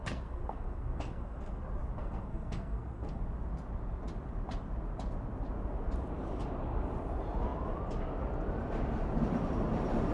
Railway Bridge, the train passing
recording made by Peter Cusack.
Prague, Czech Republic